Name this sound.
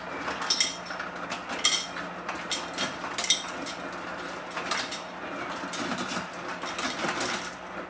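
ice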